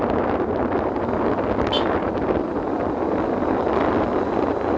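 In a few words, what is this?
motorcycle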